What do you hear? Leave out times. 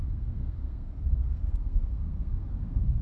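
Wind buffeting the microphone: a loud, gusting low rumble.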